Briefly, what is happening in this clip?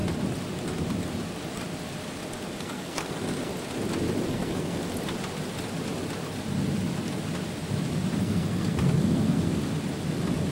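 Thunder rumbling repeatedly over steady rain.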